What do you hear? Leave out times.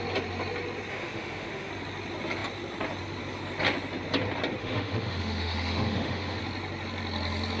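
Manitou backhoe loader's diesel engine running steadily while the backhoe digs, swelling and easing as the arm works. Several sharp knocks sound from the digging.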